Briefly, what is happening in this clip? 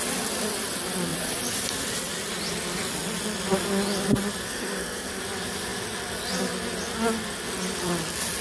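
Honeybee swarm clustered on a pole, buzzing in a steady low hum.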